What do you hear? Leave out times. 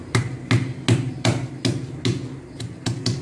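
Kitchen knife chopping shallots and garlic coarsely on a wooden cutting board.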